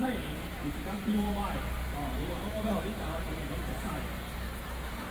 Protest, Speech and the crowd shouting, (Sound and Taiwan -Taiwan SoundMap project/SoundMap20121129-3), Binaural recordings, Sony PCM D50 + Soundman OKM II